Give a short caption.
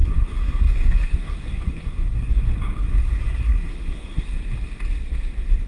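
Wind buffeting the microphone of a camera worn by a downhill skier, a gusting low rumble, over the hiss and scrape of skis carving packed snow, which swells and fades with the turns.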